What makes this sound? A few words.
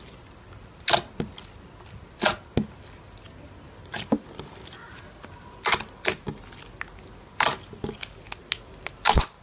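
slime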